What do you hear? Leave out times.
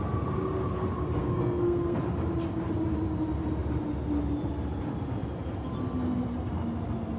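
MTR M-Train electric multiple unit running and slowing down.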